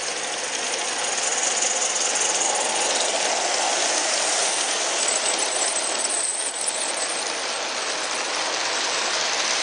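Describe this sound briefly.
Large-scale live-steam model freight train rolling past close by: a steady clatter of many small wheels on the garden-railway track.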